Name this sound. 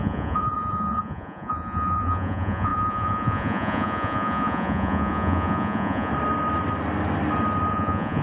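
reversing alarm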